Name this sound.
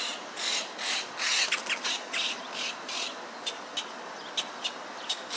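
grackle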